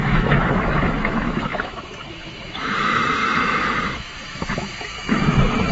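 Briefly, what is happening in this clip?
Scuba diver breathing through a regulator underwater.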